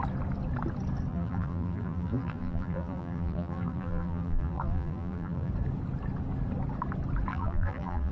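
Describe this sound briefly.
Small waves lapping and splashing against shoreline rocks, faint and irregular, over a low rumble of wind on the microphone.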